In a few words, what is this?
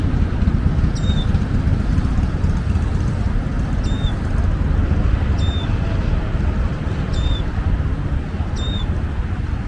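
squeak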